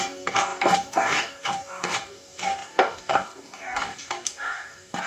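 A spatula scraping and tapping irregularly against a non-stick wok, stirring nigella seeds and a dried red chilli in hot mustard oil.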